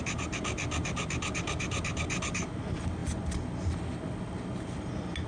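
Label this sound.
hand file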